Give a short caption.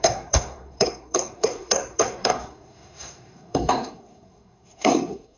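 Cordless drill-driver screwing a window-frame anchor to the wall through a collared wall plug.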